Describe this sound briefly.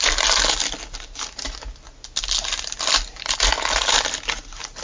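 Foil trading-card pack wrappers being torn open and crinkled by hand.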